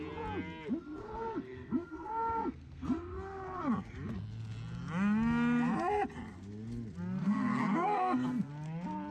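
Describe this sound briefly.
A herd of black beef cows and calves mooing, many calls overlapping one another.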